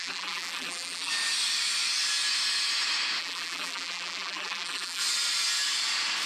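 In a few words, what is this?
machinery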